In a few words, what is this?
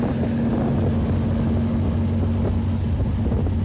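boat engine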